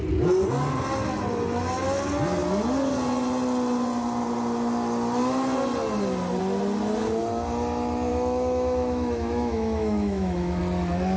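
Drag-racing motorcycle engine revving up and held at high revs for about ten seconds, with a few dips and recoveries. The revs fall off near the end.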